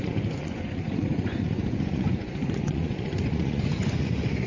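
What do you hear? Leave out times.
Low wind rumble on the microphone.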